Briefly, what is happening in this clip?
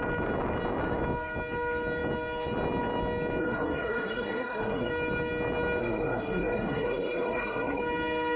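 Two Indian Railways passenger trains passing each other at speed.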